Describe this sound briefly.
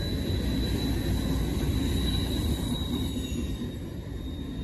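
CSX freight train's cars rolling past: a steady heavy rumble of steel wheels on rail.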